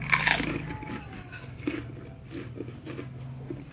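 A bite into a crispy fried wonton (pangsit) gives a loud crunch about half a second in. A few quieter crunches follow as it is chewed.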